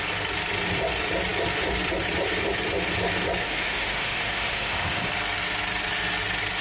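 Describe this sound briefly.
Small metal lathe running while a vervelle is cut from brass rod.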